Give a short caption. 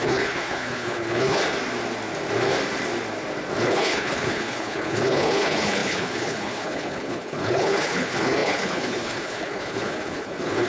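2004 Arctic Cat Sno Pro 440 race snowmobile's two-stroke engine being revved in throttle blips.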